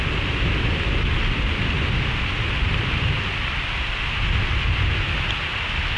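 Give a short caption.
Thunderstorm heard through a trail camera's microphone.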